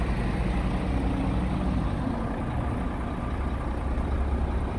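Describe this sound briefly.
Scania R truck's diesel engine idling steadily.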